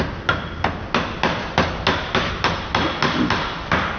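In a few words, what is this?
hammer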